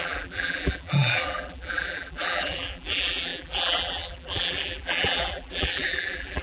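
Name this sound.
breathing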